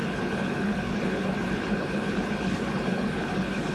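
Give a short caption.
Steady room hum from a running appliance.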